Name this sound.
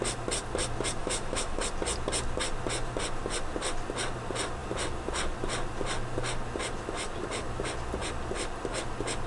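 marker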